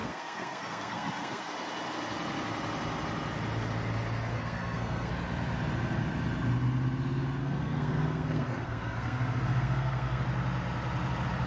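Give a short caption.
Semi trucks' diesel engines running as the trucks drive past.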